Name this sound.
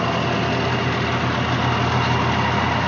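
diesel engine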